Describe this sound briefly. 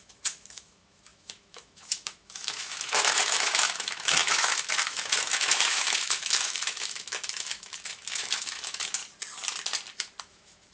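Bubble wrap and sheets of wrapping paper crinkling as they are handled and folded around small objects by hand. It comes in three long stretches of loud crinkling with quieter rustling between.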